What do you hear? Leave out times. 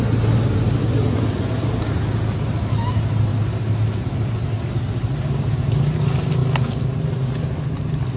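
A steady low engine hum with general outdoor background noise and a few faint clicks.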